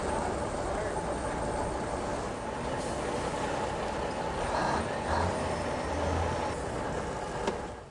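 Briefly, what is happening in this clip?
A heavy truck's diesel engine runs steadily as the truck moves on timber planking. The sound changes abruptly a few times.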